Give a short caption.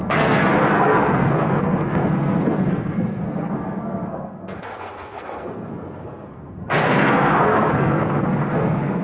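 Thunder claps.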